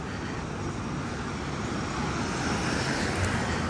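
A car driving past on the street, its engine and tyre noise swelling to a peak about three seconds in, over a steady low rumble of city background.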